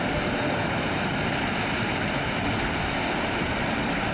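ICF Medha electric multiple unit train running along the track, giving a steady, even running noise.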